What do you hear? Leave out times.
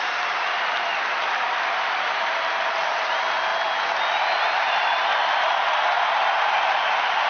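Large ballpark crowd applauding steadily in a long, sustained ovation.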